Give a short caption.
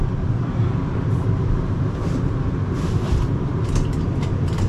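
Trifold sofa being pulled out and unfolded into a bed: a series of short knocks and rustles from the frame and cushions being handled, over a steady low hum.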